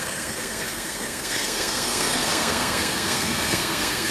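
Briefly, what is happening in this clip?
Battery-powered Tomy Trackmaster toy engine running on plastic track.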